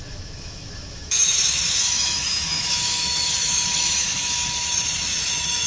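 Freight cars rolling past on the rails, a steady low rumble of wheels on track. About a second in it switches abruptly to a louder, hissier roll of covered hopper cars, with a thin steady high tone running under it.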